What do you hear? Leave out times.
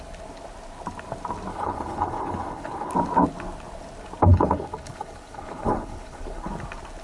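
Underwater ambience picked up by a camera in a waterproof housing during a dive: a faint steady hum with scattered clicks and knocks.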